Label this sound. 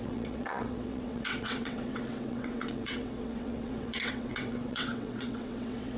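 wrench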